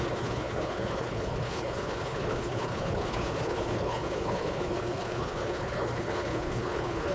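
Amtrak passenger coach in motion heard from inside the car: a steady running noise with a low hum.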